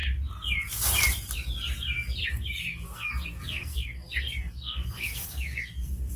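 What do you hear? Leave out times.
Small birds chirping continuously: many rapid, short, downward-sliding calls overlapping one another, over a steady low hum.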